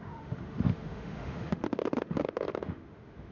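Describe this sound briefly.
Aerial fireworks display: aerial shells bursting one after another.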